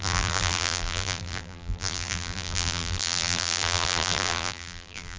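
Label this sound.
aluminium foil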